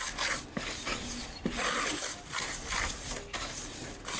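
Hands mixing coarse ground black pepper and kosher salt in an aluminium foil tray: a gritty, rustling scrape in uneven strokes.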